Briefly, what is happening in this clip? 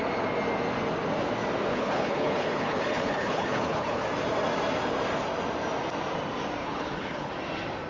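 Twin-engine jet airliner on landing approach, passing low overhead.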